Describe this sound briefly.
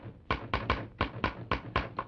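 Manual typewriter typing.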